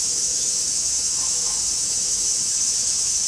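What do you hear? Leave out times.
A steady, high-pitched chorus of insects, a constant shrill hiss that doesn't let up.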